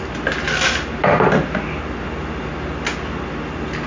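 Peppercorns pouring from a glass jar into a pepper grinder, with clinking of glass against the grinder and the counter. There is a sharp, loud clink about a second in, followed by a few lighter clicks, and one more light click about halfway through.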